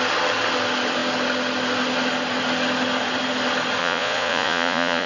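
Small CNC mill's spindle running while an end mill cuts 1215 steel in an adaptive clearing pass: a steady, fairly faint hiss with a low hum.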